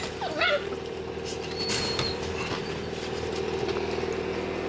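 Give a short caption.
Seven-week-old husky puppies making a few short, high squeaks and whines.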